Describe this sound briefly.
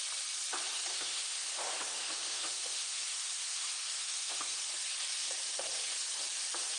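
Pork mince sizzling in hot oil in a nonstick frying pan, stirred and broken up with a spatula that scrapes and taps against the pan. The steady sizzle runs under many short scrapes and knocks.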